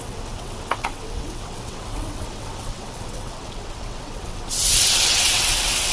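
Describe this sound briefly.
Onion, green chilli and ground spices frying in oil in a karahi.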